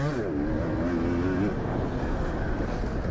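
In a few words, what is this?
dirt bike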